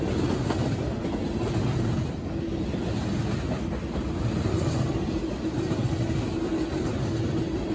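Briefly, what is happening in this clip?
Freight cars (boxcars, tank cars and autoracks) rolling past close by.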